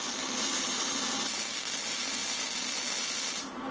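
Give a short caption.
Fronius MIG/MAG welder's arc crackling and hissing as it lays beads on steel sheet-metal hull seams.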